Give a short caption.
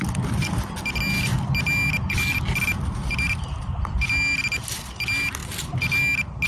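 Handheld metal-detector pinpointer beeping with a high steady tone that keeps switching on and off as it is swept over loose dug soil, signalling metal in the dirt. A low hum of road traffic runs underneath.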